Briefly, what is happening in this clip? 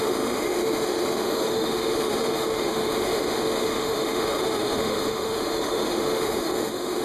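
Wood lathe spinning a natural-edge bowl while a cordless drill drives a firm sanding pad against the outside of the bowl: a steady mechanical whir with a hum and a sanding hiss.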